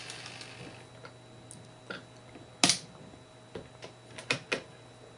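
N-gauge model train running along the track with a faint hiss that fades out about half a second in as it stops, followed by a series of sharp mechanical clicks from the layout's controls and turnouts, the loudest about two and a half seconds in.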